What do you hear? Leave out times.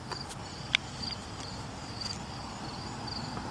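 An insect chirping in a high, even, steady rhythm over a low outdoor rumble.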